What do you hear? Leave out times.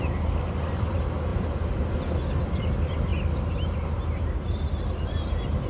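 Small birds chirping and trilling in a faint dawn chorus over a steady low rumble.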